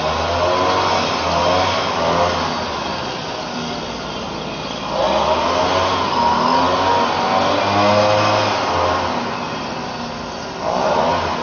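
Petrol leaf blower's small engine running, its pitch swelling and easing as the throttle is worked, with three surges: at the start, about five seconds in, and near the end.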